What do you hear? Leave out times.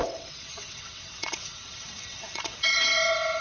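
Metal cooking utensils clinking against stainless-steel pots and a colander at a frying station: a few sharp clinks.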